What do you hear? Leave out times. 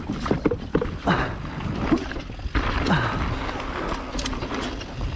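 Mountain bike rolling fast downhill over loose dirt and gravel: tyre noise and wind rush, with frequent knocks and rattles as the bike hits rocks.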